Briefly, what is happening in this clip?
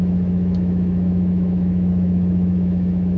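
A fishing boat's engine running steadily: a loud, unchanging low drone.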